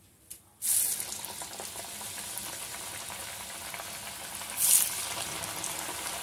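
Rice-flour murukku deep-frying in hot oil in an aluminium kadai, with a steady crackling sizzle. The sizzle starts suddenly about half a second in as the first murukku goes into the oil. It surges again about four and a half seconds in as a second murukku is added.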